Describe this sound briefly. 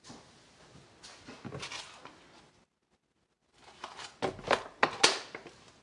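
Kitchen clatter.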